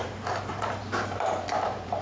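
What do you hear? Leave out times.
Irregular small clicks and taps of plastic wire connectors and the scooter's plastic floorboard being handled while wiring is fitted beneath it.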